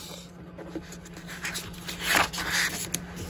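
Paper pages of a picture book being turned and pressed flat by hand. A soft rustle of paper, loudest in a couple of brisk swishes about two and a half seconds in, over a steady low hum.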